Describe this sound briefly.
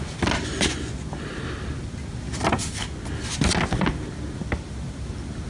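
Paper leaflet rustling as it is picked up and handled.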